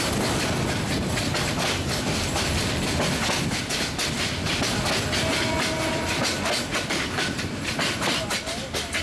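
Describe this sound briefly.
Meter-gauge passenger train running, heard from an open coach window: a steady rumble with wheels clattering over rail joints.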